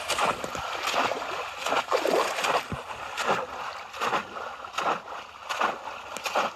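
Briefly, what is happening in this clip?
Shallow pond water splashing again and again, at an uneven pace, as bamboo cone fish traps (polo) are plunged into it by people wading through the water.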